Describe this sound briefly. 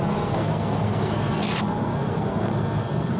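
Steady road and engine drone inside a car cruising at motorway speed.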